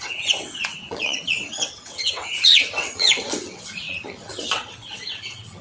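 Two-week-old chicks peeping: a steady stream of short, high chirps, some sliding down in pitch, busiest a little before the middle.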